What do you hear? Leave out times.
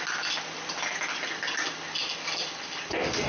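Several cats eating dry kibble from small ceramic bowls: a steady, irregular patter of crunching and of kibble and teeth clicking against the bowls.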